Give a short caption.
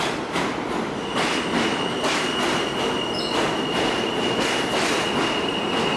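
New York City Subway R160 train pulling into a station and slowing to a stop.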